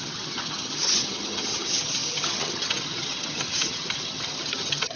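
Steady sizzling and crackling from a small fire under a grill cooking a foil-covered beer-can chicken, with scattered sharp pops and a few brief louder hisses.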